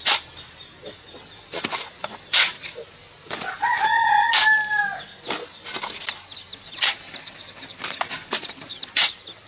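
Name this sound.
rooster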